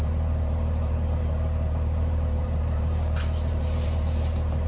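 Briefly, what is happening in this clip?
King Long bus running at a steady speed, heard from inside the passenger cabin: a loud, even drone with a strong low hum.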